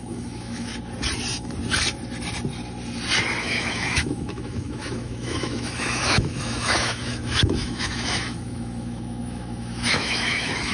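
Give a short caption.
Vacuum hose with a crevice nozzle sucking and rubbing across car floor carpet: irregular scraping, rushing bursts over a steady low motor hum.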